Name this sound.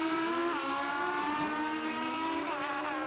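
motorcycle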